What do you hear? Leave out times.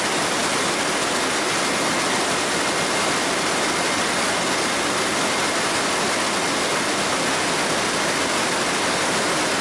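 Steady, unbroken machine noise of a textile weaving shed, its looms and humidification spray nozzles merging into one even noise with no distinct beats, plus a faint high steady tone.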